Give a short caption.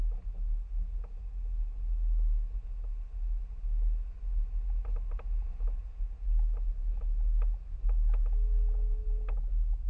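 Mercedes-Benz ML350 BlueTec SUV rolling slowly over a dirt and gravel track: a steady low rumble, picked up by a microphone outside on the vehicle, with scattered clicks of stones under the tyres.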